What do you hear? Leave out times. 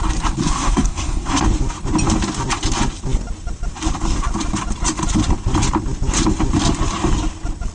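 A hedgehog eating noisily, a rapid, irregular run of wet smacking and crunching chews with a few short pauses.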